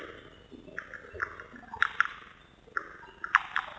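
Small waves slapping and splashing against the hull of a radio-controlled sailing yacht, picked up by a camera on its deck, in irregular short bursts every half second to a second, the sharpest near the end.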